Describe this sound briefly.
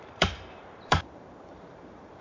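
Axe chopping a wooden rafter held upright on a chopping block.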